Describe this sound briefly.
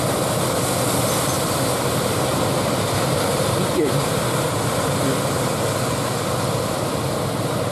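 Steady roar of surf and wind noise at the shoreline.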